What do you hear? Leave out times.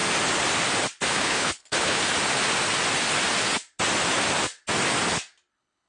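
High-pressure compressed air from an air hose blowing over freshly washed revolver parts.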